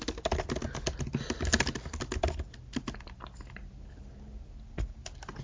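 Fast typing on a computer keyboard: quick runs of keystrokes for about three seconds, then a few scattered keys, with one sharper key press near the end.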